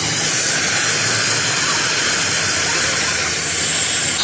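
Oxy-fuel gas torch flame hissing steadily as it plays on the steel of a broken crane boom, with a sudden change in the sound near the end.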